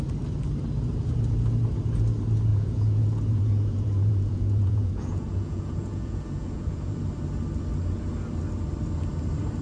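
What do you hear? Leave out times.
Cabin noise inside a Boeing 737-700 rolling on the ground after landing: the steady low rumble of its CFM56 engines at low power and the wheels on the pavement.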